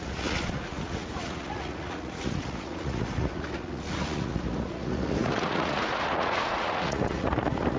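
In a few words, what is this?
boat wake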